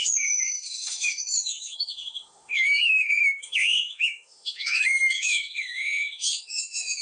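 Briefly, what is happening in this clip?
Blackbirds singing among other birds: a dense chorus of overlapping whistles and chirps.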